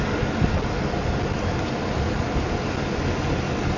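Steady background noise through the microphone: a low rumble with a faint hiss, no speech.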